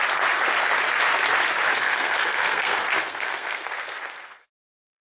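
Audience applauding, a dense patter of many hands clapping that thins out and then cuts off suddenly about four and a half seconds in.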